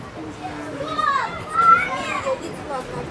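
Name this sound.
children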